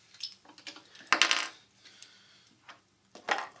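Small toy robots and pieces clinking and clattering as hands pick them up and handle them over the arena floor: a few light clicks, a louder clatter about one and a half seconds in, and another near the end.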